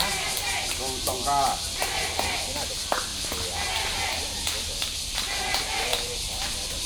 Fuyang Eco Park, Da'an District, Taipei City - Morning in the park
Morning in the park, Many older people in the park, Bird calls, Cicadas cry Frogs chirping
Da’an District, 台北聯絡線, July 2015